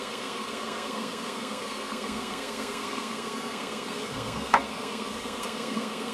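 Steady buzzing hum with a faint hiss as a pan of chicken chop suey cooks on a gas hob, broken by one sharp tick a little under four and a half seconds in.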